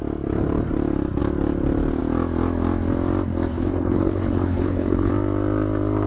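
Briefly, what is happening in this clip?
Trail motorcycle engine running under throttle at fairly steady revs.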